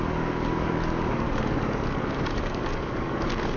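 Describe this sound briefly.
Scooter riding along a paved road.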